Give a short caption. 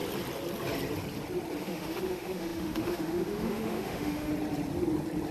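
A motor hums steadily, its pitch wavering slightly.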